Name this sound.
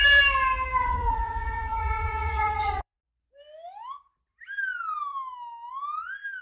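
cat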